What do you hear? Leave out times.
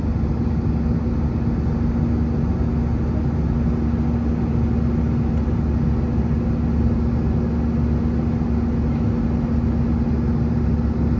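Airbus A320 jet engines and airflow heard inside the cabin during the climb after takeoff: a steady, loud drone with a deep rumble and a constant low hum.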